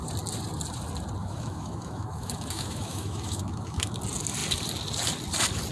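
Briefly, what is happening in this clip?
Dry leaves and twigs crunching underfoot over a steady hiss.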